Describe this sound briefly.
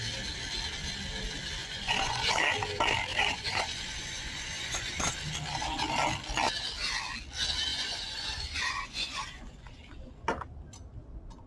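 Small handheld electric blender whirring in a glass beaker, emulsifying the oil and water phases of a cosmetic cream, with now and then a click as it knocks the glass.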